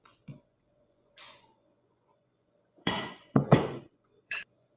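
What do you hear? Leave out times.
Clicks, knocks and clatters of a plastic food container and dishes being handled at the table.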